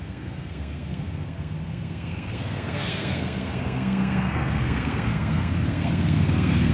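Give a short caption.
Boeing 737-800's CFM56-7B jet engines climbing out after takeoff and getting steadily louder as the aircraft comes overhead.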